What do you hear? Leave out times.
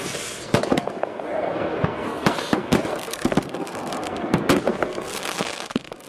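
Fireworks going off: a dense, irregular run of sharp bangs and crackles over a continuous hiss.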